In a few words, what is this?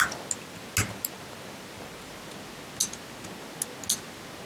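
keyboard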